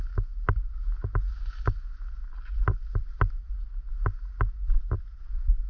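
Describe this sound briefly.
Footsteps and twigs crackling underfoot while walking through a leafy thicket, with a steady low rumble.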